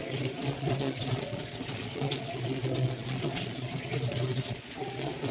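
Tap water running steadily into a stainless steel sink, splashing as boiled pork intestines are rinsed and squeezed by hand under it.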